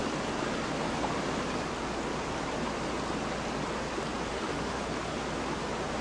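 Steady rushing of falling water, an even hiss that eases slightly over the course of the sound.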